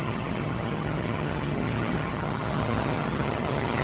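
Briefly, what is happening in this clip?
Steady roar of motorway traffic passing close by, with a heavy engine running nearby.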